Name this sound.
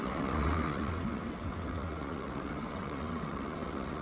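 truck engine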